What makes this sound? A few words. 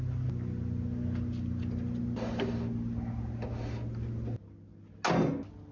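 sawmill cover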